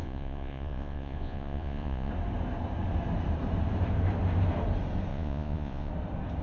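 Steady low rumble of a Shanghai Metro Line 2 train standing at a platform with its doors open, swelling a little in the middle.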